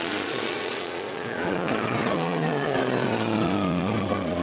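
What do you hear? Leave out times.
Group C sports-prototype race car engines at high revs on track.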